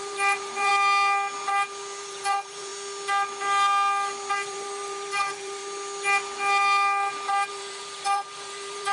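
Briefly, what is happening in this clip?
CNC engraving machine's spindle running with a steady whine while a small end mill cuts into a copper mold.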